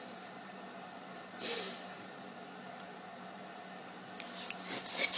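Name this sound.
baby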